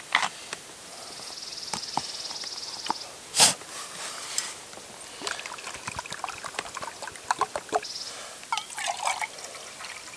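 Water poured from a plastic bottle into a collapsible plastic cup and then into a small metal cook pot, faint trickling among small plastic clicks and handling knocks, with one sharper click a little under three and a half seconds in.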